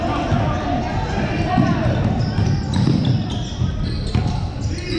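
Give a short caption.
Basketball dribbled on a hardwood gym floor, a run of repeated bounces, with indistinct players' and spectators' voices echoing in the large hall.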